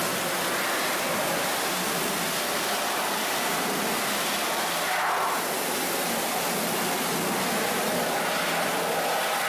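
Pressure washer jet spraying the underside of a car, a steady hiss of water blasting off the oily engine and oil pan as the degreaser is rinsed away.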